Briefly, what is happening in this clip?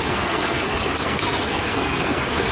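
Heavy rain pouring down steadily.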